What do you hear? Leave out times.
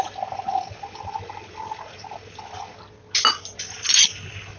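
Milk being poured into a glass mason jar over coffee and ice.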